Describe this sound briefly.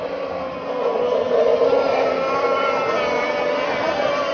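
Radio-controlled racing boat running flat out.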